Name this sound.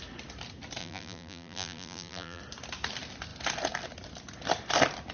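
foil wrapper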